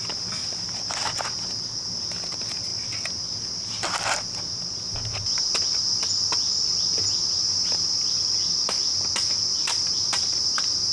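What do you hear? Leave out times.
Steady high-pitched insect drone.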